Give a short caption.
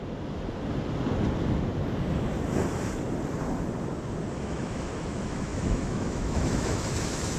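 Sea waves breaking on rocks and washing up a sandy shore.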